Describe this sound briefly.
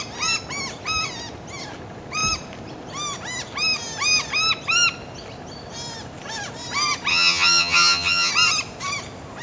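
A bird calling in quick runs of short, rising-and-falling notes.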